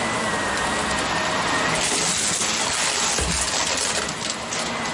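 Shark upright vacuum running with a steady whine. From about one and a half seconds in, a burst of rattling and crackling lasts a couple of seconds as small debris on the rug is sucked up.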